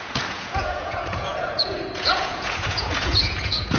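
Indoor volleyball rally: the sharp slap of a jump serve about a third of a second in, then short squeaks of sneakers on the court and ball contacts, with a hard hit just before the end.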